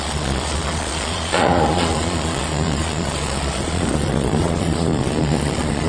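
Wind buffeting the microphone over the low rumble of a heavy multi-axle transporter trailer rolling past on its many tyres, the noise growing suddenly louder about one and a half seconds in.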